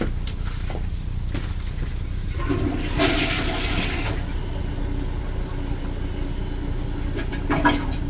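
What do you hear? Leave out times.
Water rushing through the house drain plumbing, as from a toilet being flushed.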